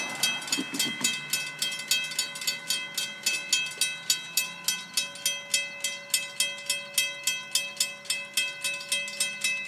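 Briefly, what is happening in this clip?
Railroad grade-crossing bell ringing in rapid, even strokes, warning of an approaching train.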